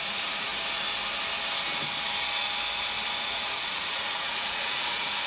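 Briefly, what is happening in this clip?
Steady hiss of gas burners firing under a cast-iron bungeoppang (fish-shaped bread) mold.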